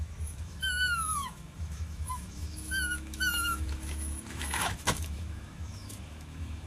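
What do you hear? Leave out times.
Mixed-breed puppy whimpering: a few short, high whines that fall in pitch.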